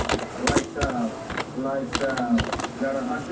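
Typing on a computer keyboard: irregular sharp key clicks, a few a second, over faint background voices.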